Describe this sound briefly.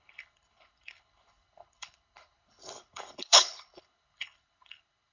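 Close-up eating sounds of boiled shrimp: chewing with scattered wet mouth clicks and smacks.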